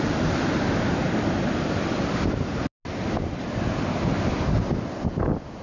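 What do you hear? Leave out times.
Hurricane-force wind and driving rain, the gusts buffeting the microphone, the noise building steadily louder.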